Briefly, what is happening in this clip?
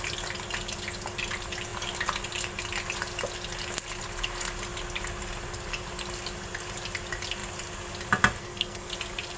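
Potato wedges deep-frying in hot oil in a wok: a steady sizzle with many small crackles.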